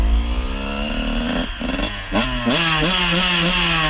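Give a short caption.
Suzuki RM125 two-stroke single-cylinder dirt bike engine under way, its pitch rising and falling as the throttle is opened and rolled off.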